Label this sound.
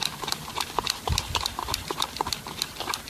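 scissors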